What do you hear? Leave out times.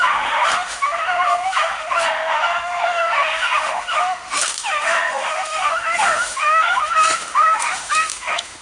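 A pack of beagles baying together in a continuous overlapping chorus, the hounds in full cry as they run a scent trail.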